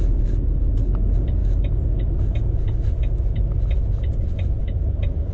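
Steady low rumble of a Volvo lorry's diesel engine and road noise inside the cab as it pulls off into a lay-by. A quick, even ticking, the turn indicator, runs from about half a second in until near the end.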